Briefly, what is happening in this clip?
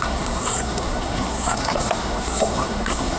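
Small waves lapping at a lake shore with many little splashes and clicks, and birds calling over it.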